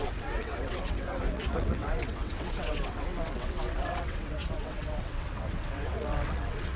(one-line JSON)
{"title": "cologne, greinstreet, parking area, sunday flee market", "date": "2009-08-19 13:30:00", "description": "sunday morning, regular flee market on a parking area\nsoundmap nrw: social ambiences/ listen to the people in & outdoor topographic field recordings", "latitude": "50.92", "longitude": "6.93", "altitude": "53", "timezone": "Europe/Berlin"}